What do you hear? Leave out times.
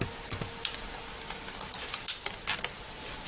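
Typing on a computer keyboard: irregular runs of quick keystroke clicks with short pauses between them, as a username and password are entered.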